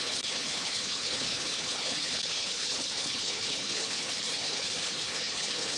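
Steady, even hiss of airport apron noise with a faint hum under it, unchanging throughout.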